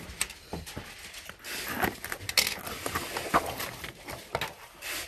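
Cardboard box being torn open and handled: rustling and tearing of cardboard with scattered sharp clicks and knocks.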